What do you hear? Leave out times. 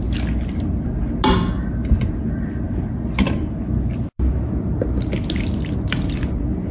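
Metal tongs clinking against a stainless steel pot and steamer basket as steamed pork pieces are lifted out.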